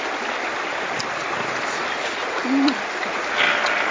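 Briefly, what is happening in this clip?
Steady rush of flowing river water.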